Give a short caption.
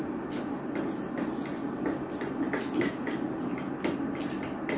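Metal forks clicking and scraping against plates at an irregular pace as noodles are eaten quickly, over a low steady room hum.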